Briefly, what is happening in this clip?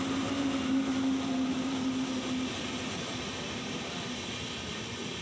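Indian Railways WAP-7 electric locomotive and its express passenger coaches running through a station at speed: a loud, steady rush and rumble of wheels on rail.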